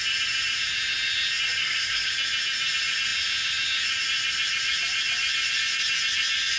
三角崙, 埔里鎮, Taiwan - In the woods
In the woods, Cicadas sound
Zoom H2n MS+XY
12 July 2016, 17:59